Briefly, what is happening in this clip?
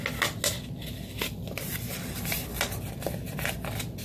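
A small yellow paper slip being torn from a notepad and folded by hand.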